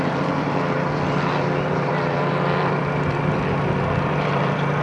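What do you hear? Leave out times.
Propeller warbird's piston engine droning steadily as it flies low past.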